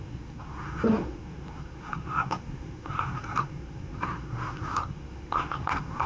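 Doll's hair being brushed with a small toy brush: a string of short, scratchy strokes at irregular intervals, with a dull knock about half a second in and a sharper tap about five and a half seconds in.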